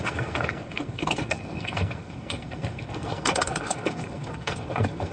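Galgos eating: faint, irregular clicks and taps of chewing and of food bowls, with a sharper cluster of clicks a little past the middle.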